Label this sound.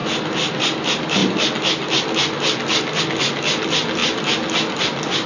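spray bottle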